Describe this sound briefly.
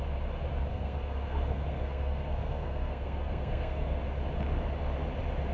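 Long-distance passenger train running steadily on the rails, heard from inside the carriage: a continuous low rumble of wheels and car body with a few faint clicks.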